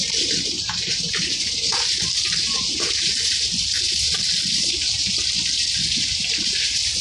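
Garden hose spraying water onto a flower bed: a steady hiss of spray with scattered small splashes.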